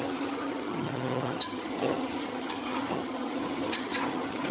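Beef and carrots frying in a metal pot as the base for Uzbek plov, with a steady sizzle. A metal ladle stirs through them and clicks against the pot a few times.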